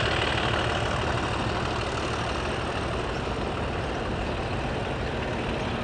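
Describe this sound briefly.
English Electric-engined Class 37 diesel locomotive powering up as it hauls its train.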